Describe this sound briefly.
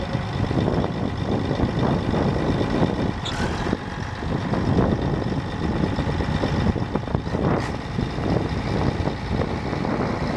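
1987 Case IH 4894 four-wheel-drive tractor's diesel engine running steadily as the tractor moves off across the field.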